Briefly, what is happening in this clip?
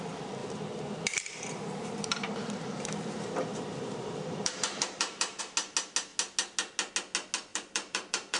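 Chipping hammer striking the slag off a fresh 7018 stick weld on carbon-steel angle.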